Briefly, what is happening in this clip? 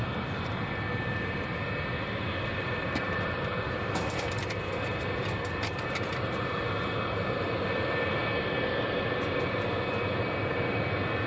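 F-4EJ Phantom jet engines (twin J79 turbojets) running at low taxi power: a steady jet whine with a thin high tone.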